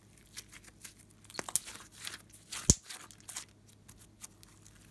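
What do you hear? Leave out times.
Rainbow slime being peeled out of a plastic mould and squeezed by hand, giving sticky crackling and popping in quick irregular clicks.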